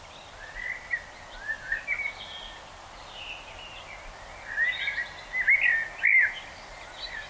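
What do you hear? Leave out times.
Wild songbirds singing.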